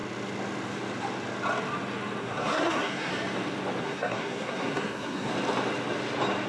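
Heavy demolition machinery running steadily, with scattered clanks and knocks. The loudest knock comes about two and a half seconds in.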